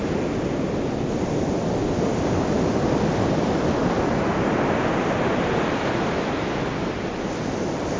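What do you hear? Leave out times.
Ocean surf breaking on a sandy beach, a steady rushing wash that swells and eases in slow surges as waves come in.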